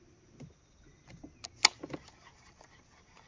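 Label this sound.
clicks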